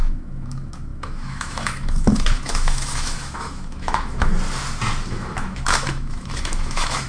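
Hockey card boxes and foil packs being handled and torn open: quiet handling at first, then cardboard tearing and wrapper crinkling from a little over one and a half seconds in, with a couple of sharp knocks.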